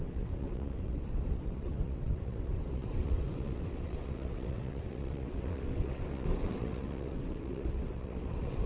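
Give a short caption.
Waves washing and breaking against the granite rocks of a jetty, a steady surf with wind rumbling on the microphone.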